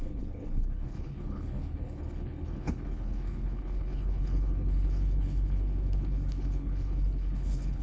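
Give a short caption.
Car driving slowly along a narrow road, heard from inside the cabin: a steady low engine and road rumble.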